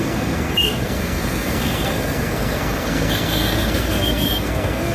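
Busy road traffic: trucks, cars and motorcycles passing with a steady low engine rumble and tyre noise. Short high-pitched tones ring out about a second in and again for about a second past the middle.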